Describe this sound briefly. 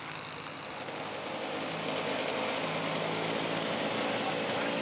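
Radio-controlled model float plane's motor and propeller droning as it flies past.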